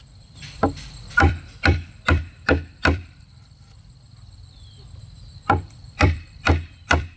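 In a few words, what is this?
wood chopping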